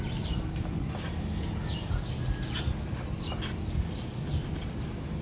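Birds chirping off and on over a low steady background rumble, with a few light clicks of a hand-held wire stripper working a thin wire.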